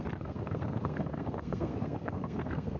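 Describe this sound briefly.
Wind buffeting the microphone of a phone on a moving motorcycle, a steady rushing noise with the motorcycle's engine running underneath.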